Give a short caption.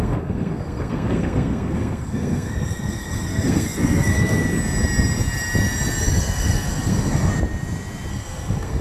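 Twin-engine Cessna 310-type aircraft flying past overhead, its engines a steady drone with a thin high whine that drifts slightly in pitch. A heavy low rumble of wind on the microphone runs under it.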